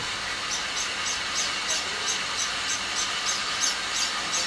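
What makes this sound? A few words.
bird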